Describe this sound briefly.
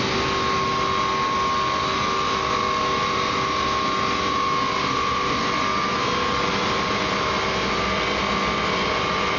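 Industrial boiler burner firing: a steady, loud mechanical running noise from its fan and pump, with a constant high whine over it.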